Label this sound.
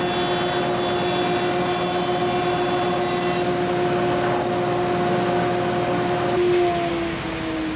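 jointer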